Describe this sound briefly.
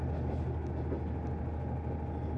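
KiHa 48 diesel railcar running along the line, heard from inside the passenger cabin: a steady low engine and running drone with a few faint ticks.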